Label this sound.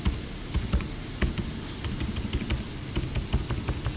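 mechanical keyboard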